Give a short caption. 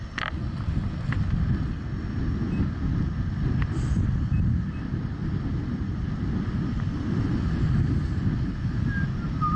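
Wind rushing and buffeting over the microphone of a rider moving along on an electric unicycle, a steady low rumble.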